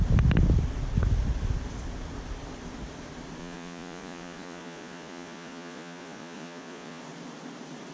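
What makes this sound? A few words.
aquarium equipment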